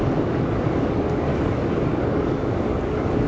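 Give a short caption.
Steady road and engine noise inside a moving car's cabin: an even low drone with a faint engine hum beneath it.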